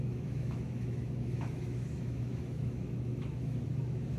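Steady low hum, with a few faint taps as the legs of a metal walker are set down on the floor.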